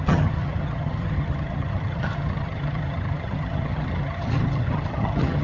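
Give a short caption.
Heavy diesel lorry engine running steadily at idle.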